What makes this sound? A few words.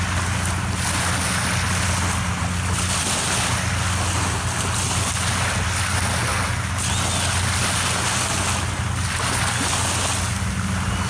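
waves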